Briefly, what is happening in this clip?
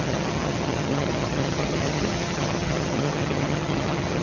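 Rushing water of a shallow stream pouring over rocks: a loud, steady hiss that does not change.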